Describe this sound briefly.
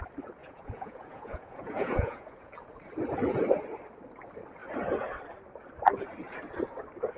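Water washing and splashing in uneven surges.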